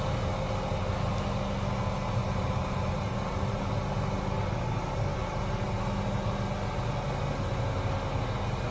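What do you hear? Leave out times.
Diesel engine of a mobile crane running steadily, a low, even hum, while the crane holds a wooden footbridge on its hook.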